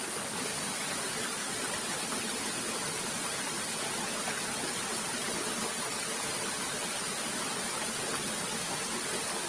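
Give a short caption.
Waterfall pouring down a rock face onto boulders: a steady, even rush of water.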